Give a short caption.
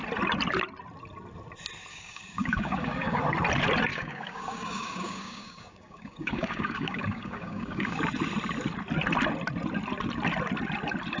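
Scuba diver breathing through a regulator underwater: loud bubbling exhaust bubbles on each exhale alternate with the quieter hiss of the regulator on each inhale, about five breaths.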